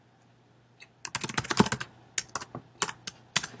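Typing on a computer keyboard: after a second of quiet comes a quick run of keystrokes, then a few scattered single keypresses.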